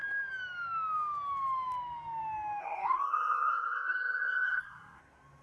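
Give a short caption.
Fire truck sirens.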